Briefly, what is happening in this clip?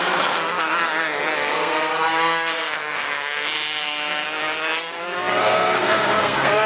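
Several 125cc two-stroke outlaw kart engines racing together, each one's pitch rising and falling over and over as the karts accelerate and back off through the turns, the tones overlapping as they pass.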